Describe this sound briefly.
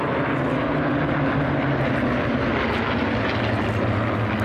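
Formation of Merlin-powered Spitfires flying overhead, their V12 piston engines droning together.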